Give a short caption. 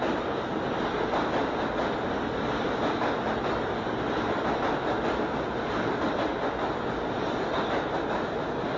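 R160 subway train pulling out along the platform and into the tunnel, its wheels clattering over the rails.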